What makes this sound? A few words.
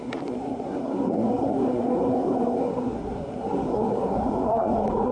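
jet aircraft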